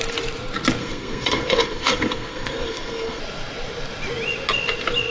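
A few sharp crackles and snaps of dry twigs and leaf litter, bunched together in the first half, the loudest about one and a half seconds in. A short bird chirp comes near the end.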